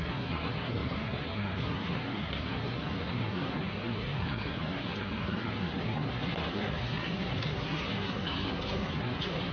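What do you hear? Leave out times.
Tap water running steadily and splashing into a sink.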